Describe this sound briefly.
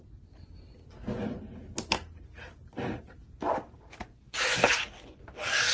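Mini magnetic balls being handled: slabs and blocks of the small steel-bright balls sliding and grating across a surface in short bursts, with several sharp clicks as balls knock together.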